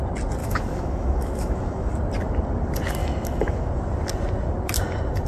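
Footsteps on a wooden boardwalk: scattered light clicks and scuffs over a low steady rumble.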